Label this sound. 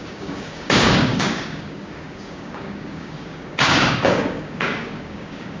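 ball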